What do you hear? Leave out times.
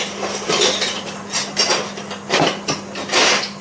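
Hands mixing flour and water into a crumbly dough in a bowl.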